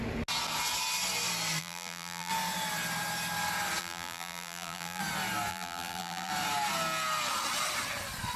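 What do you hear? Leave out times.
Makita handheld circular saw cutting through a thick wooden slab, its blade whine wavering up and down in pitch as it works through the wood.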